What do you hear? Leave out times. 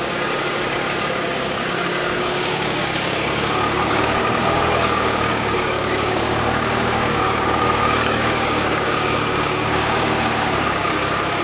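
Sonalika 750 tractor's diesel engine running steadily under load as it pulls a two-bottom mouldboard plough deep through the soil.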